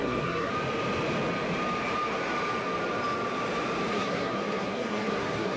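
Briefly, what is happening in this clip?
Koleje Śląskie electric multiple unit arriving at a station platform.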